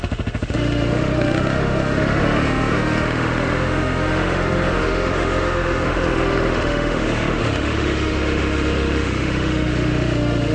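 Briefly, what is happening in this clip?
Off-road motorcycle engine running under changing throttle.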